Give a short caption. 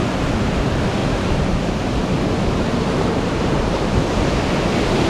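Sea waves breaking and washing over a rocky shoreline, with wind buffeting the microphone.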